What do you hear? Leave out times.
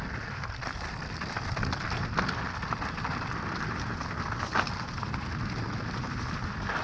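Steady rumble of a mountain bike riding a rough trail, its tyres running over dirt and rocks, with occasional sharp clicks and knocks from the bike.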